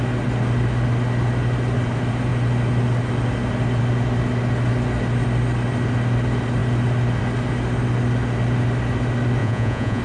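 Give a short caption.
Steady low mechanical hum with a few constant tones over a faint hiss, unchanging throughout.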